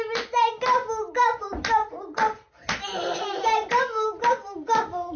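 Rhythmic hand claps or slaps, about three a second, with a high voice singing or chanting short syllables in time with them.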